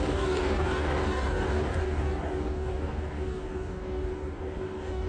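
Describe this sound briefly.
Ambient soundtrack drone.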